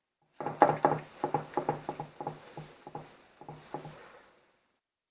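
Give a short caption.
Spoon tapping and scraping while thick chocolate muffin batter is spooned into paper liners in a muffin tin.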